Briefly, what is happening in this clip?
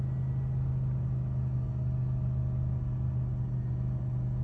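Tucker 1544 Sno-Cat's engine running steadily under way on a snow trail, heard from inside the cab as a loud, even low drone that holds one pitch throughout.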